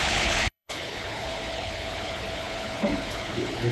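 Steady background hiss with a faint steady hum, broken by a brief dead gap about three-quarters of a second in where the recording cuts; the hiss is quieter after the gap.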